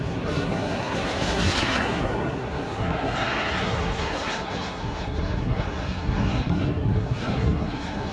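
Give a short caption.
Model jet turbine engine of about 30 kg thrust on a large radio-controlled Dassault Mirage 2000, a continuous jet whine and rush. It swells and sweeps down and up in pitch as the jet passes through its manoeuvres.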